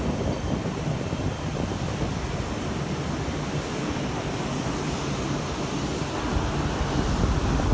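Wind buffeting a phone's microphone high on an open tower: a steady, heavy rush that gusts a little stronger towards the end, over a faint low hum.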